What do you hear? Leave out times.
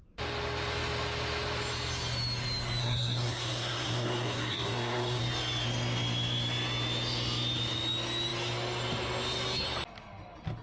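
Homemade table saw (a circular saw mounted under a phenolic-board table) running and ripping phenolic plywood, its pitch dipping and wavering as the board is fed through.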